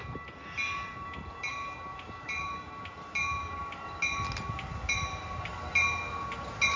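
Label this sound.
crossing bell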